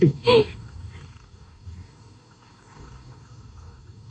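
A short burst of voice at the start, then a faint chorus of frogs croaking in a repeating pattern.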